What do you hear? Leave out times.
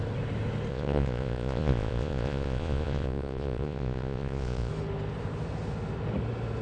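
Motorhome engine running and tyres on a wet road, heard from inside the cab while driving slowly.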